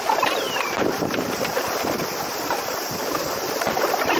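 Steady outdoor noise of wind and a waiting crowd on an open riverbank, with one sharp bang about a second in.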